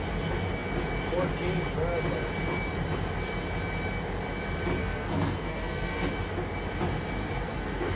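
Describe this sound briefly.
Cab sound of an EMD SD40-2 freight locomotive under way: the 16-cylinder two-stroke diesel drones steadily, with a high steady whine over it and the rumble of wheels on rail.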